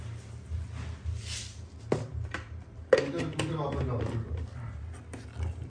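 Sugar poured into a steel pot of simmering kheer, with a brief hiss, then two sharp metallic clinks about a second apart as the pot is handled and stirred.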